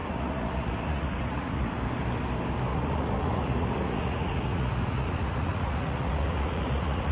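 Steady low outdoor background rumble with an even hiss above it, with no distinct events.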